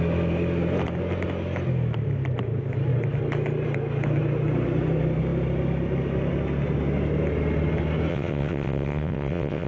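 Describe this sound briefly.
Small underbone motorcycle's engine running while it is ridden along, its pitch rising and falling with the throttle and road speed.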